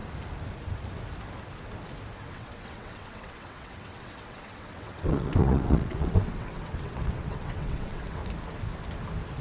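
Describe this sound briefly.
Thunderstorm: steady rain.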